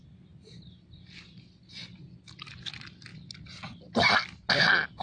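Sucking and slurping at a small plastic liquor pouch, with faint crinkling of the plastic, then three loud, harsh vocal bursts from about four seconds in.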